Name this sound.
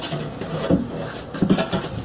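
tongs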